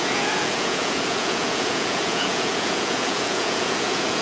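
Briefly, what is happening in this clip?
Steady rush of a stream or falling water, an even noise that does not change.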